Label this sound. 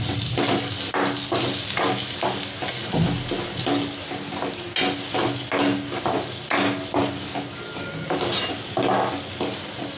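stirring spoon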